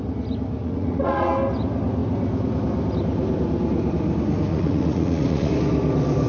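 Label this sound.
locomotive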